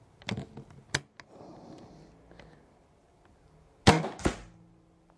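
A .22 Weihrauch HW99S spring-piston break-barrel air rifle fires once about four seconds in: a sharp crack with a short ringing tail and a second knock just after. Lighter clicks come earlier as the rifle is handled, and a short noisy breath or sniff follows near the end.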